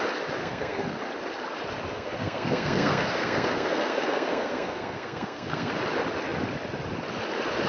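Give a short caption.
Sea surf.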